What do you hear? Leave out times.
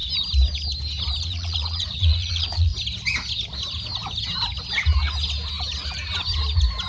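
A mixed farmyard flock of chickens, chicks and Muscovy ducklings calling: a dense, unbroken chorus of high peeping with hens clucking among it. Scattered low thumps come through now and then.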